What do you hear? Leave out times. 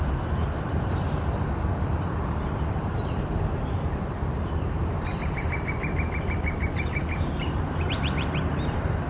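Steady low rumble of distant diesel locomotives working a freight train.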